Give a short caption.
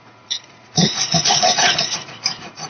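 The small serrated saw on the back of a survival multi-tool's knife blade is sawing into a block of construction wood held in a vise, in two runs of quick back-and-forth strokes. The blade is getting bound up in the cut.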